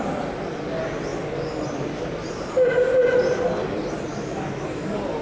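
1/10 electric RC touring cars with 13.5-turn brushless motors running laps on a carpet track: a steady mix of high motor whine and tyre noise. A short burst of voice comes about two and a half seconds in, and a sharp knock sounds near the end.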